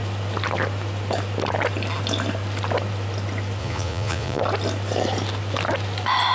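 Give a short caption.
A person gulping and swallowing a drink from a glass mug, with scattered wet clicks.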